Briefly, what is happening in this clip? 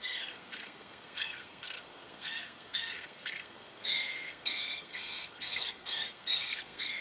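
Lewis's woodpeckers calling at a nest hole.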